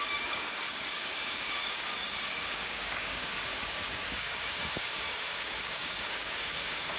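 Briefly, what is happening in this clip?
Sawmill saw machines running and cutting timber into planks: a loud, steady high-pitched whine with shifting tones over a continuous hiss.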